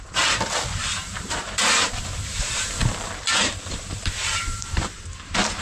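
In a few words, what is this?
wood knocking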